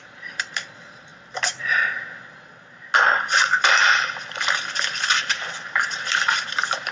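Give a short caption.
A small hard object cracked and broken open by hand.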